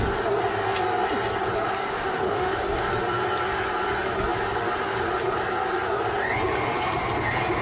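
KitchenAid tilt-head stand mixer running with its dough hook, kneading a heavy bread dough in a glass bowl. It gives a steady electric-motor hum and whine, rising slightly in pitch about six and a half seconds in.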